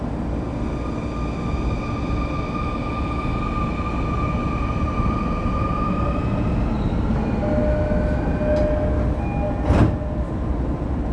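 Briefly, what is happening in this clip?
Inside a Sotetsu 10000 series electric train, with its Mitsubishi IGBT-VVVF inverter drive: a steady rumble while stopped.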